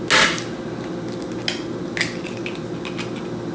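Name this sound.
eggshell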